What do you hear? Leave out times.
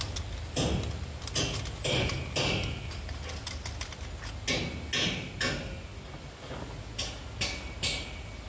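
A small metal pipe fitting handled and twisted by hand.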